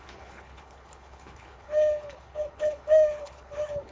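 A handheld owl call is blown in a series of about six short hoots at one steady pitch, imitating an owl's hooting. The hoots start about halfway through.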